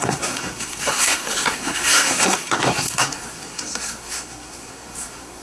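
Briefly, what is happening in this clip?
Sheets and cut circles of construction paper being handled on a desk.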